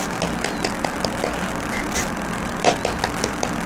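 Light, sharp clicks of long acrylic fingernails tapping against each other, about ten in all, in two quick runs a second or so apart.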